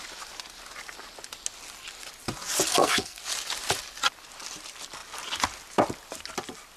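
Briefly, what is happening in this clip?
Irregular knocks and clatter of wood being handled, with rustling in between; a couple of dozen sharp strikes spaced unevenly.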